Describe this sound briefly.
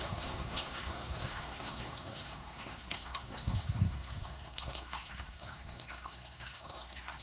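Steady rain with many separate drops dripping and splashing close by, each a small click.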